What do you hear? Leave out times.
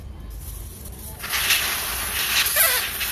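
Air hissing out of a motorcycle's front tyre through its valve as the tyre is let down to flat.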